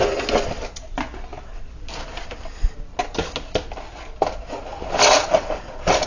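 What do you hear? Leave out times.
Cardboard plastic-model kit box being opened by hand: the lid sliding off, the paper instruction sheet rustling and the plastic sprues inside clattering lightly.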